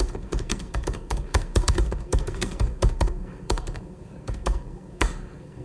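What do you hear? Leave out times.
Typing on a computer keyboard.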